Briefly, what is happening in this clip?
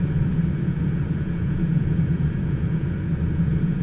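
Steady rush of airflow around the cockpit of an HK-36 Dimona motor glider gliding with its engine shut down and propeller stopped.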